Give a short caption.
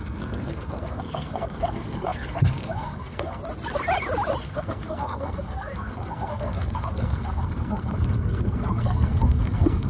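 Several guinea pigs chewing and tearing fresh grass close to the microphone: a continuous patter of small, quick crunching bites.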